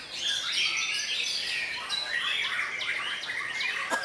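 Many domestic canaries singing at once from contest cages: a dense, unbroken tangle of overlapping fast trills and warbles.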